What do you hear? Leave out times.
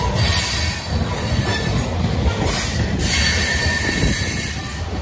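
Covered grain hopper cars of a freight train rolling past on steel wheels: a steady low rumble with wheel and rail noise.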